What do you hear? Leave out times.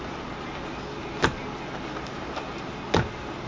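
Hot hard candy being pulled on a wall-mounted metal candy hook.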